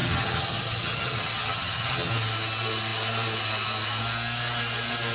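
Electric palm sander running steadily with an even motor hum as its pad sands a plywood skimboard deck.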